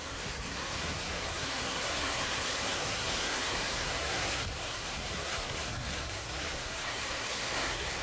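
Muddy floodwater rushing and churning through an excavated channel, a loud, steady rush, with wind buffeting the microphone underneath.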